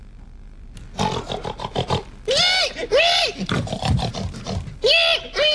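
A man imitating a pig with his voice: rough grunts starting about half a second in, then four high squealing oinks in two pairs.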